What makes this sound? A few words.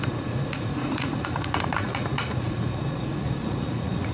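clicks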